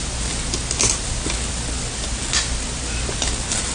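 A few sparse, light clicks of a plastic hook and rubber bands against the pegs of a plastic Rainbow Loom as the bottom bands are looped up, the clearest about a second in and another at about two and a half seconds, over a low steady hum.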